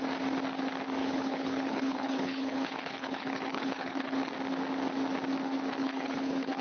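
A small motorboat's engine running at a steady, constant hum, under a rushing wash of wind and choppy water against the hull.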